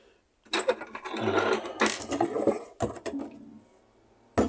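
Rapid clicking and rattling of small hard parts being handled for about two seconds, starting about half a second in, then a single sharp knock near the end.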